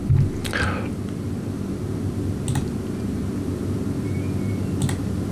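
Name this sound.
computer mouse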